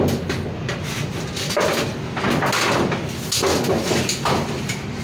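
Irregular scraping and rubbing strokes with a few knocks, spaced a half second to a second apart: hand work against a wall and light-steel ceiling frame.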